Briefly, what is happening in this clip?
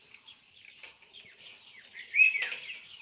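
Many small birds chirping steadily.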